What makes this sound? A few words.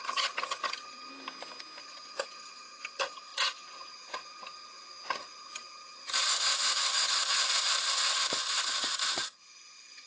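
MIG welder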